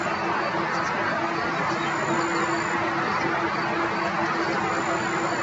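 Steady outdoor background noise with a continuous low hum at one pitch. Faint, high, thin notes sound over it, one drawn-out note recurring about every three seconds.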